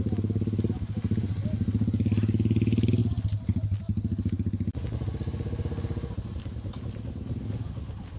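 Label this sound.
motorcycle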